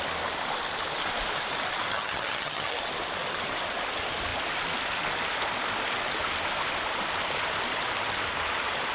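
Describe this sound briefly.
Shallow, rocky stream running over stones: a steady, unbroken rush of water.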